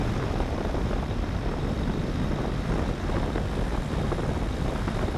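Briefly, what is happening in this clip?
Steady, loud rush of wind across the microphone of a camera on a paramotor in flight, mixed with the low drone of the paramotor's engine and propeller.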